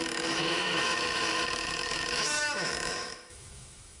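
Harsh, dense sustained horror-film sound-design drone that ends about three seconds in with a falling pitch sweep, then drops away to a faint hiss.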